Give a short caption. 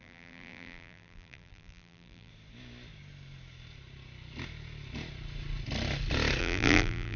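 Enduro dirt bike engine, unseen, revving and changing gear, rising and falling in pitch.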